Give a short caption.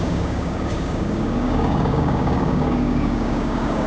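Interior sound of a double-decker bus on the move, heard from the lower deck: the engine's low drone steady, its pitch falling and rising a few times as the bus slows and pulls away.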